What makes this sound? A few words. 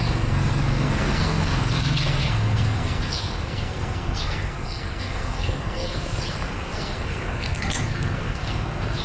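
ambience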